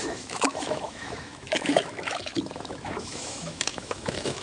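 Scattered knocks and handling bumps aboard a small boat as a thornback ray is put back over the side, over a steady hiss of wind and sea.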